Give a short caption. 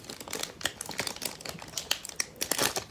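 Foil wrapper of a Pokémon Sun & Moon booster pack crinkling and tearing as it is pulled open by hand: a rapid, irregular run of crackles.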